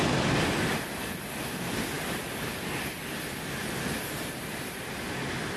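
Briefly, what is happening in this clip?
Shinkansen bullet train passing through a station at speed.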